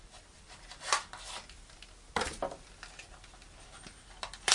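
Pocket knife slicing into a small cardboard processor box, with scraping and a few sharp clicks as the cardboard is cut and handled.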